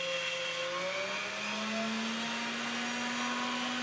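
Small bench grinder's motor running with a steady whine while a metal pin is ground on its wheel. The pitch sags slightly under load, then rises and settles higher about a second in as the part comes off the wheel.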